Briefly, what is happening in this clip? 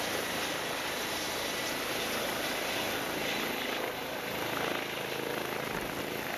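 Helicopter running on the ground: a steady high turbine whine over the rush of the rotor.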